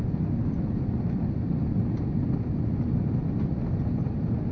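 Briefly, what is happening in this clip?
Steady low rush of airflow and engine noise heard inside the cabin of an Airbus A350 in flight, from its Rolls-Royce Trent XWB turbofans, with a faint steady hum above it.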